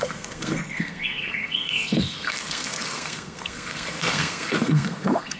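Canoe paddle strokes in calm water: soft swishes and small drips and gurgles with each stroke. Behind them a songbird sings a short run of clear whistled notes about one and a half seconds in and again near the end.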